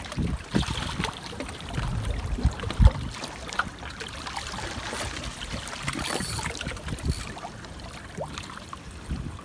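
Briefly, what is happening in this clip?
Small choppy waves lapping and trickling against the jetty, with scattered clicks and irregular low thumps.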